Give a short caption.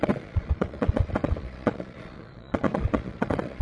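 Aerial fireworks shells bursting overhead, a steady barrage of sharp bangs in quick runs with only brief lulls between them.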